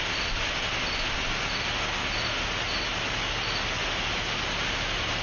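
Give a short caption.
Insect chorus: a dense, steady high buzzing haze.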